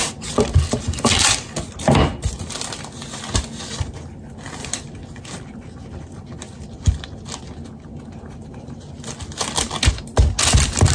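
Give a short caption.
Baking paper crinkling and rustling in irregular bursts as bread dough is rolled and folded in three on it.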